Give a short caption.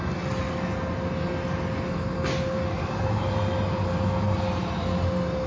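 Automatic car wash machinery running: a steady low rumble with a constant motor hum, and a few short bursts of hiss.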